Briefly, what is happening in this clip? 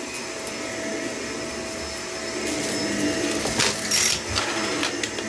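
Vacuum cleaner running with a steady motor whine over carpet and along a baseboard.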